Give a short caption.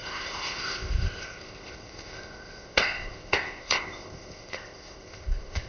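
Spatula scraping and clinking against a frying pan as an omelette is worked loose and slid out onto a plate, with a few dull knocks of the pan and plate being handled.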